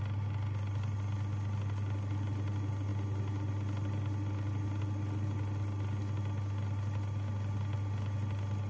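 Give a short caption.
Metal lathe running steadily with a low hum and several steady higher tones while a grooving tool cuts a groove into a small spinning metal workpiece.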